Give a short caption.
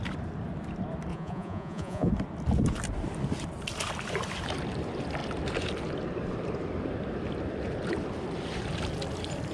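Water sloshing around a NuCanoe F10 fishing kayak as a landing net is worked in the water beside it, with several sharp knocks of gear against the hull.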